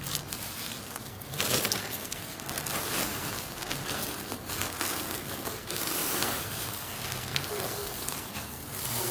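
Thin plastic carrier bags crinkling and rustling in uneven surges as clothes are pulled out of them.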